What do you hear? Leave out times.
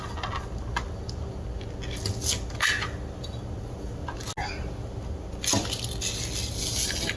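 A knife chopping green onions on a plastic cutting board.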